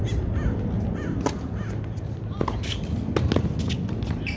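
Tennis racquets striking the ball in a doubles rally: several sharp pops roughly a second apart, over a steady low rumble. Short high chirps come in between the hits.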